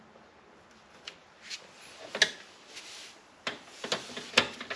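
Scattered clicks and knocks of hands and a tool working a wire into a metal circuit breaker panel, with two louder knocks, one about halfway through and one near the end.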